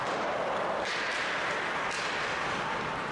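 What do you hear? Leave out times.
Ice hockey in play: skates scraping, with sticks and the puck hitting the ice and boards in sharp knocks.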